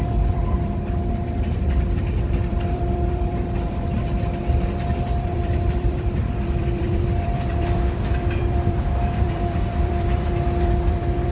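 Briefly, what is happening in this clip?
Steady low rumble of an approaching freight train led by a CN diesel locomotive, with a steady two-note hum an octave apart through most of it.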